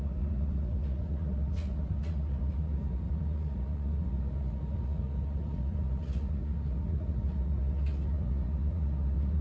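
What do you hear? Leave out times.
Steady low hum of a standing CTA 5000-series rapid transit car's onboard equipment, with a faint steady whine above it, heard inside the car.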